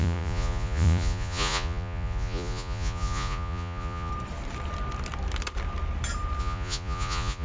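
Crinkling and rustling of a plastic packet holding a new air-compressor gasket as it is handled, in scattered crackles that are busiest in the second half. A steady low hum runs underneath, and a thin steady tone comes and goes from about three seconds in.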